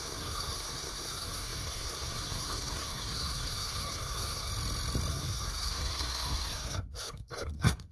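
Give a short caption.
Cordless drill-driver driving a long wood screw up through a plywood plate.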